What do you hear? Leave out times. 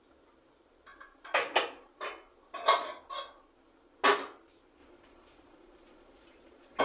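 Dishes and kitchen utensils knocking and clinking, about nine separate short clatters with pauses between them.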